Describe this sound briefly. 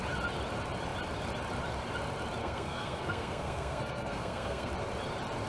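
Temsa Maraton coach driving at a steady speed on a motorway, heard from aboard: a continuous, even mix of engine and road noise with a faint steady whine.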